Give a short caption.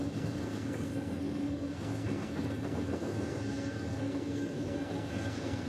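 A BNSF coal train's hopper cars rolling through a grade crossing: a steady rumble with wheels clattering over the rails.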